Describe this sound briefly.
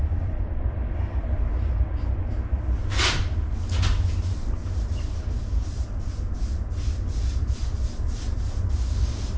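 A paintbrush being stroked back and forth along a wooden baseboard, laying on semi-gloss paint in quick, repeated brushing strokes.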